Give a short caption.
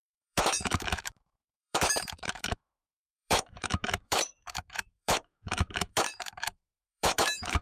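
Two Henry lever-action .22 LR rifles firing a rapid string of sharp cracks, often two close together, with short gaps between strings. A steel gong target rings with a high clang after several of the hits.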